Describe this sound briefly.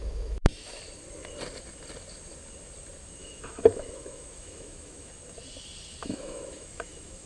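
Two air rifle shots, each a sharp loud crack.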